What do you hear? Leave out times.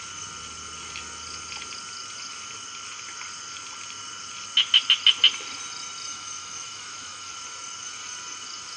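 Steady rainforest chorus of insects and frogs, several high, even drones layered together.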